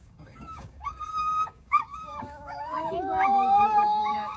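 German shorthaired pointers whining and howling: a short high whine about half a second in, then several long overlapping howls through the second half.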